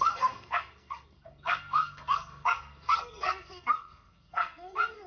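White spitz-type dog barking over and over in quick short barks, about three a second, with a brief pause near the end: a fit of angry protest barking.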